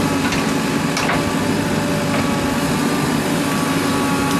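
Diesel engine of a JCB 3DX backhoe loader running steadily under load as it digs and swings a bucket of soil. A couple of short knocks sound in the first second or so.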